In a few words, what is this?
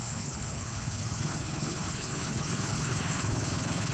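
engine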